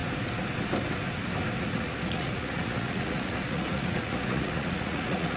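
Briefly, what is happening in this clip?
Steady rain, an unbroken even hiss, with a faint steady hum beneath it.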